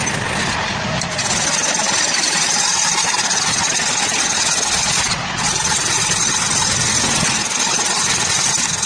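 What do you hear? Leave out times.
Rusty steel hatchet head scrubbed by hand to take off the rust, a steady scratchy rubbing with now and then a sharp click.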